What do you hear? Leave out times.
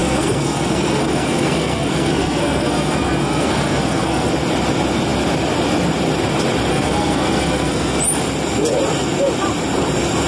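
Inside a city bus: steady engine and cabin rumble while the bus stands at a stop.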